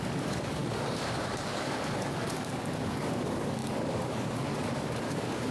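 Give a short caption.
Thunderstorm: steady heavy rain with thunder rumbling.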